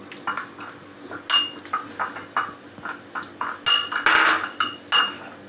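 Spoon stirring a spice paste in a small glass bowl, clinking and scraping against the glass many times, with a louder run of clinks about three and a half seconds in.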